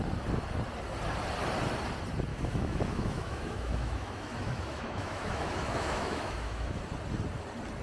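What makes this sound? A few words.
wind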